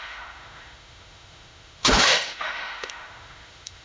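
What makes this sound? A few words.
pistol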